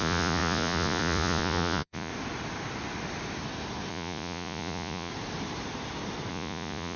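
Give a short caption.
Willow Falls, a cascading waterfall tumbling over rock ledges, rushing steadily.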